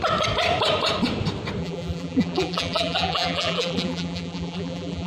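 Small Bichon Frise dog yelping in two quick runs of high-pitched cries, the first about a second long and the second nearly two seconds, as ointment is put on its scabies-sore tail: distress cries during the treatment.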